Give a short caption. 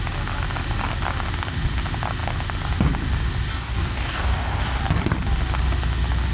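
Fireworks display heard from a distance.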